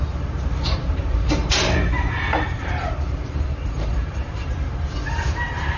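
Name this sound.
rooster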